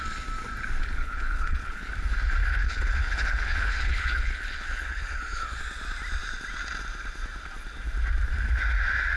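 Steady swishing hiss of sliding and edge-scraping over packed snow on a downhill run, with low wind rumble on the camera's microphone. It swells about two and a half seconds in and again near the end.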